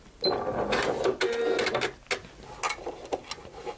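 Bernette B38 computerized sewing machine running its automatic thread-cutter cycle: about two seconds of mechanical whirring and clicking, then a few separate clicks.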